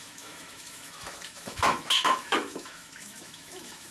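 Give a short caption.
Bathroom sink tap running steadily into the basin.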